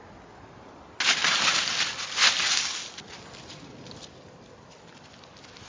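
Crunching, rustling noise for about two seconds, starting a little over half a second in, then fainter scuffing: footsteps on a wet, leaf-strewn path.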